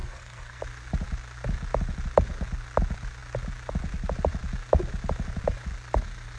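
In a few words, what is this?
taps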